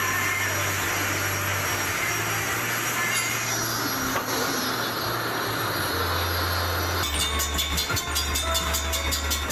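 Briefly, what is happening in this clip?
Metal lathe running with a steady hum while turning a water-pump impeller.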